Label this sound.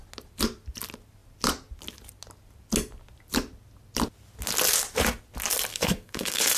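slime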